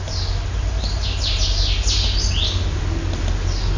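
Birds chirping in short, quickly falling high notes, most of them in a burst in the middle, over a steady low hum. A few faint clicks are heard too.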